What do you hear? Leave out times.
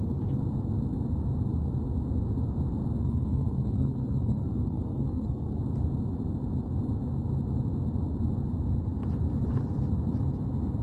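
Steady low rumble of road and engine noise inside a moving car.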